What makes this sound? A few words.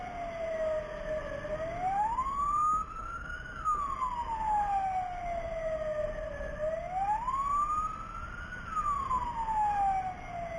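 siren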